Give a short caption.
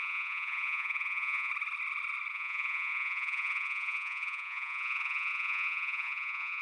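Dense chorus of many gray treefrogs trilling at once, their overlapping calls merging into a steady, unbroken wall of sound.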